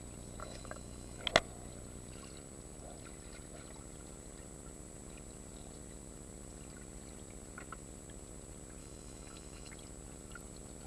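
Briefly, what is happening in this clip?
Muffled water noise in a stingray pool.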